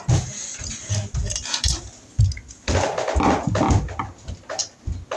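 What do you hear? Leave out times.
Irregular light clicks and small knocks of a screwdriver and a plastic single-pole circuit breaker being handled, as the breaker's terminal screw is taken out.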